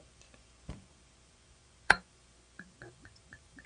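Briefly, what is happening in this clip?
Soju poured from a green glass bottle into a shot glass.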